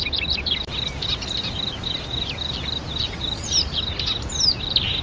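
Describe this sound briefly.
Many small birds chirping in quick, falling notes over a steady high-pitched whine.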